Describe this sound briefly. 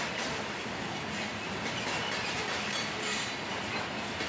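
Freight train's covered hopper cars rolling past on curved track: steady wheel rumble and clatter over the rails.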